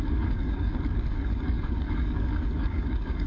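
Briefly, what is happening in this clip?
Steady low rumble of wind buffeting and tyre and road vibration picked up by a GoPro action camera on a moving bicycle, even throughout with no distinct events.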